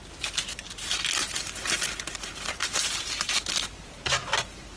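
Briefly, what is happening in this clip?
Sheets of white paper being handled, folded and crinkled in bursts of rustling.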